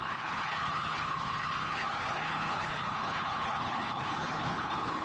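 Portable gas generator running steadily under the load of a welder, with the steady hiss and crackle of a wire-feed welding arc over it.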